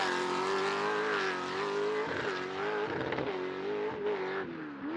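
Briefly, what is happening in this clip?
Class 1 unlimited desert racing buggy's engine revving hard. The revs dip and climb several times as it works through a turn.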